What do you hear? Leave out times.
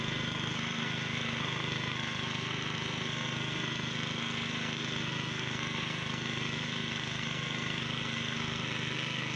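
Small water-pump engine running steadily at a constant speed, pushing water down the hose into a hand-bored tube well as it is drilled.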